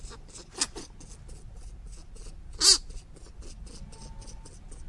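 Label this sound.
clicking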